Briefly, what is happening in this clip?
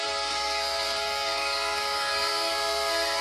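GM GT22 diesel-electric locomotive sounding its horn as it approaches.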